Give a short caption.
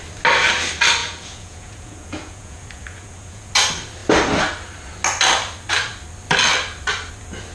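Steel trowel scraping and spreading thinset mortar across the back of a large porcelain tile, back-buttering it before setting: about ten short, sharp scraping strokes in quick succession, with clattery metal-on-ceramic contact.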